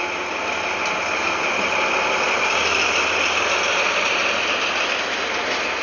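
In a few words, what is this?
diesel train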